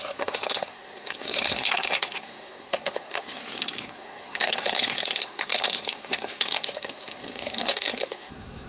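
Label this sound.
metal hardware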